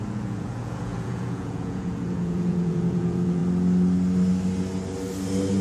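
Brushless motors of a GoPro gimbal on a Blade 350 QX quadcopter humming, several steady tones that shift in pitch and grow louder partway through as the gimbal works to hold the camera steady.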